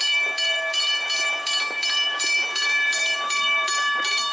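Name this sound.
crossing bell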